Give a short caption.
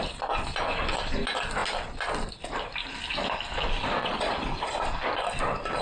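Chopped onion sizzling as it fries in hot oil in a small black metal pan. A plastic spoon keeps stirring it, scraping and clicking against the pan over and over.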